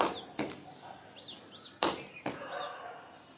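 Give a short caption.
A ball thrown against a wall and caught on the rebound.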